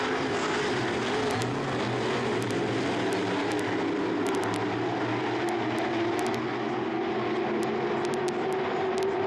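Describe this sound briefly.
A pack of dirt-track modified race cars running at speed together: a loud, steady blend of many V8 engines at high revs, wavering a little as the cars go through the turn.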